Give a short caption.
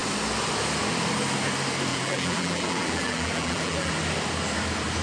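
Class 165 diesel multiple unit pulling away.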